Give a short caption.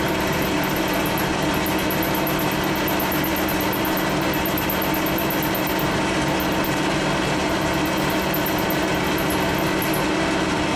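Electric milling spindle running steadily as a small end mill cuts an internal groove in a metal gear ring held in a lathe chuck: a continuous motor hum and whine.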